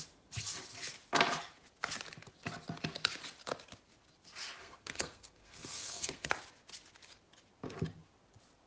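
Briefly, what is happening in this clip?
Tarot cards being slid across a wooden tabletop and gathered up by hand, in irregular swishes and scrapes with a few light taps.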